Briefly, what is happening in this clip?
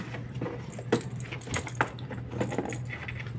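A hollow perforated plastic cat ball with a bell inside, jingling and rattling in irregular bursts as a kitten bats and rolls it, with light knocks of the ball against the cardboard box floor.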